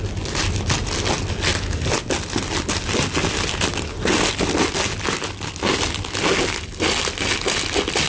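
Plastic packaging wrap, cling film over bubble wrap, crinkling and crackling as scissors cut through it and a hand pulls it apart. The crackles and snips come thick and irregular.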